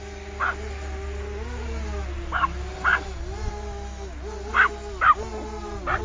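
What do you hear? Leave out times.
A small Yorkshire terrier barking in short sharp yaps, about ten of them, often in quick pairs, over the steady whine of a drone's motors, whose pitch dips and rises as it manoeuvres.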